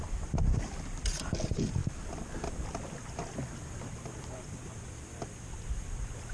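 A few sharp, irregular knocks and clicks aboard a plastic fishing kayak in the first two seconds, then a faint steady wash of water and wind.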